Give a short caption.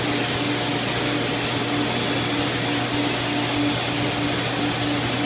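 Steady mechanical hum with an even hiss, holding a constant low tone without change throughout.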